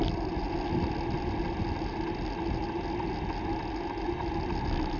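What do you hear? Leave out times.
Bicycle coasting downhill on pavement: wind rushing over the camera microphone and the tyres humming on the asphalt.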